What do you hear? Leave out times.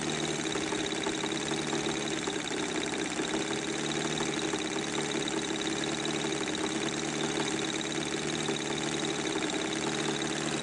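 Miniature four-cylinder, four-stroke diesel model engine with a cast-iron block running steadily at around 2200 rpm, with a rapid, even knocking beat.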